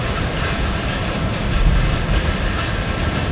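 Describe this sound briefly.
Steady rain drumming on a tin roof.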